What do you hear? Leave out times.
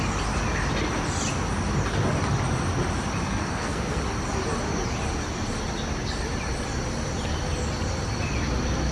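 Forest ambience dominated by a steady high-pitched insect drone.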